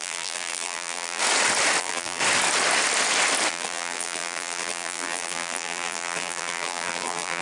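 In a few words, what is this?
audience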